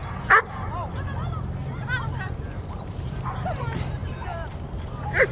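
Several dogs barking and yipping: two sharp barks at the very start, then scattered fainter yips and whines, over a steady low background rumble.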